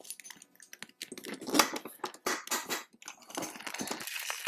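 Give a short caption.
Handling noise from a motorcycle seat being fitted: small clicks and knocks from its metal bracket and rustling, rubbing sounds from the vinyl seat.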